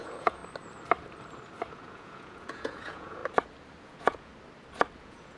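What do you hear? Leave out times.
Knife chopping tomatoes and garlic on a wooden cutting board.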